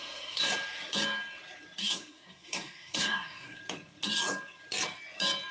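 A metal utensil stirring and scraping in a metal cooking pan, in short, uneven strokes about every half second to a second.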